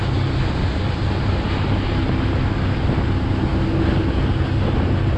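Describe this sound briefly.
Inflatable boat's engine running at a steady speed, a low, even drone, mixed with rushing water against the hull and wind buffeting the microphone.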